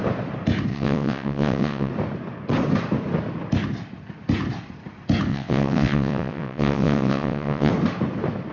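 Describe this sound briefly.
Funke Blaublink-Brokat 16-shot, 30 mm fireworks battery firing: a fast, uneven run of loud bangs from the shots lifting off and bursting, each trailed by an echo.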